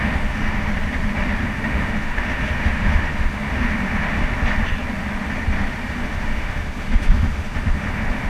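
Mountain bike rolling fast over a dirt singletrack: a steady rumble of tyres and frame, with wind noise on the mounted camera's microphone.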